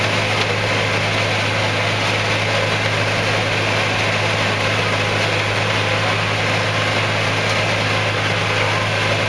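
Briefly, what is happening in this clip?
John Deere 8200 tractor's six-cylinder diesel engine running steadily under load, heard from inside the cab, with the Kuhn Alterna 500 disc mower-conditioner working through a lucerne crop. The result is an even, unbroken low drone.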